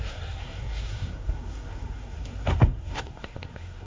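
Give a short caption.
Low rumble of a car's engine and tyres heard inside the cabin as it creeps into a parking space.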